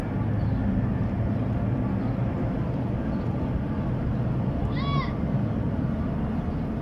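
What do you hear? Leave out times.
Steady low rumbling background noise.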